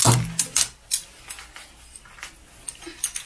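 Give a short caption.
Light metal clicks and clinks of a motorcycle brake rod and its small fittings being worked into place by hand. The clicks come irregularly.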